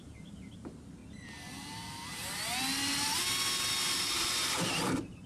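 Cordless drill boring a 3/8-inch hole through a boat console: the motor spins up with a rising whine about a second in, runs at full speed while cutting, then stops suddenly near the end.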